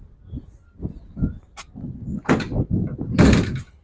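Pickup truck tailgate being unlatched and lowered: a few faint knocks, a sharp latch click, then a clunk and a louder bang near the end as the tailgate drops open.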